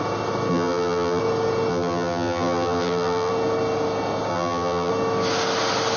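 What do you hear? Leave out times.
Keihan 8000 series train standing at an underground platform with a steady electrical hum and tone.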